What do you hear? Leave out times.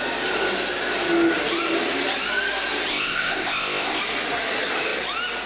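Electric motors of two rear-wheel-drive RC drift cars whining, each whine rising in pitch as the throttle is blipped, over and over, over a steady hiss.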